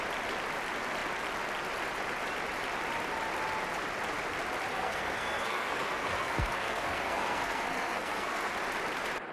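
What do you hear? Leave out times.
Large concert-hall audience applauding steadily.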